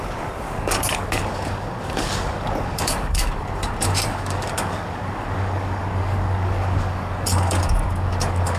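Metal clicks and clanks from a tire-sealant canister and its fittings being turned and handled on a wheeled stand. Under them runs a low steady hum that grows stronger about four seconds in.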